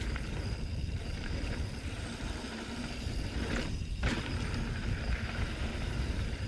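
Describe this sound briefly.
Mountain bike riding fast down dirt singletrack: wind rumbling on the bike-mounted camera microphone over the noise of tyres on dirt and the bike's parts rattling.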